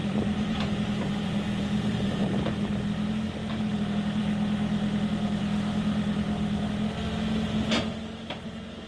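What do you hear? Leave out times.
Diesel engine of a New Holland B115B backhoe loader running steadily, its note shifting a few times, with a few sharp clicks along the way.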